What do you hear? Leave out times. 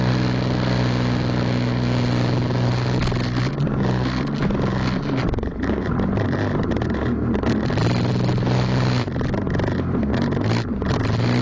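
Sea-Doo Spark personal watercraft's three-cylinder four-stroke engine running under way, its pitch stepping up and down several times as the throttle is worked, over a steady rush of water spray and wind.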